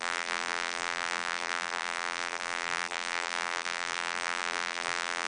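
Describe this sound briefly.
Congregation applauding: steady clapping of many hands.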